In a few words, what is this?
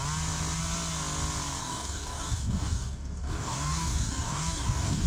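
chainsaw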